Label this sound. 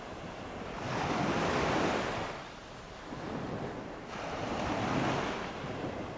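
ocean waves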